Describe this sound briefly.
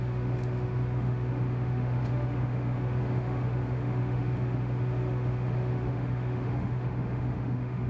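An engine running steadily at a constant speed: a loud, even hum.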